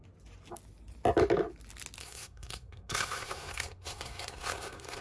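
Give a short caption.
A metal spoon clinks and scrapes in a glass bowl of ice cream.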